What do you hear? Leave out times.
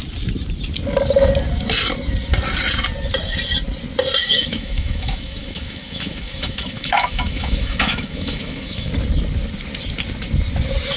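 A spoon stirring and knocking in a metal pot over a wood fire.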